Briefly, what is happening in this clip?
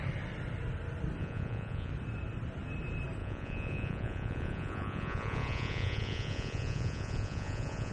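Dense motorbike and scooter traffic heard from a moving motorbike: a steady low rumble of small engines, tyres and wind.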